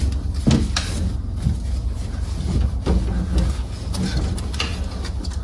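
A cloth rubbing and wiping over a water heater's corrugated supply hoses and fittings, with a few small knocks, over a steady low hum.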